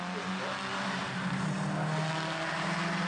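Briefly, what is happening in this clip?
Track cars at full throttle passing by on a race circuit.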